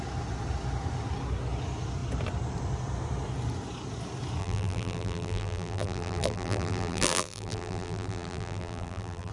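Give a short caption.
Combine running steadily in the background, a low continuous rumble, with scattered metal clinks and knocks from hand tools as a bolt is fitted to the header's height-sensor arm.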